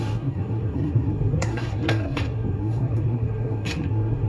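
A few light clicks and taps from small metal tools and parts being handled on a workbench, over a steady low hum.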